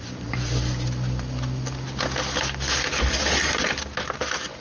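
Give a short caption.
A folded paper instruction sheet being unfolded and handled, rustling and crinkling in quick, irregular crackles.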